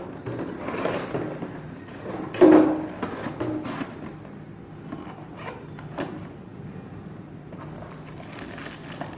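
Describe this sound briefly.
Clear plastic blister packaging crinkling and crackling as it is handled and the action figure is worked free of its tray.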